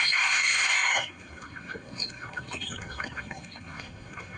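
Young Ko Shamo chickens: one gives a loud, harsh call lasting just over a second at the start, then soft clucks and peeps from the flock.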